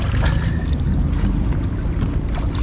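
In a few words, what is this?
dog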